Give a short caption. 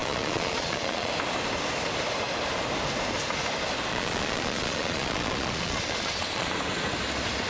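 Double-stack container cars of a freight train rolling by: steel wheels rumbling and clacking over the rail joints in a steady, continuous din.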